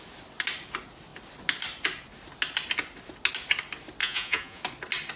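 Hand wrench working the gearbox bellhousing bolts loose on an Alfa Romeo 159 engine, giving irregular sharp metallic clicks and clinks, a dozen or more spread out. The bolts are being undone slowly by hand, not with an impact gun.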